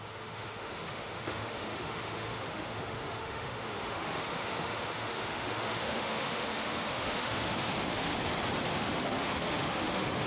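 Sea surf washing over volcanic boulders, a steady rush that swells to its loudest about two-thirds of the way in and eases near the end.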